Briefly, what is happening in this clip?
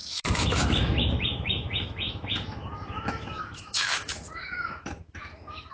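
Sharp clicks of raw potato being cut into chunks on a boti's curved iron blade, with small birds chirping.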